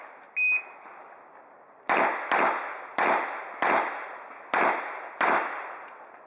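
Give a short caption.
Revolver gunfire: strings of rapid shots, several in a row, each shot trailing off in echo.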